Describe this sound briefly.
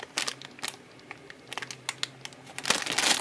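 Cardboard box torn open along its pull-tab strip.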